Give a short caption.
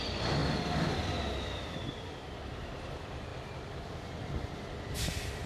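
Scania L141's V8 diesel revved repeatedly while the truck stands still.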